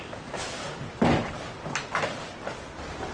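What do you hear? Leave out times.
Plastic retaining clips of a Holden Colorado's door trim panel snapping loose as the panel is pried and pulled off the door.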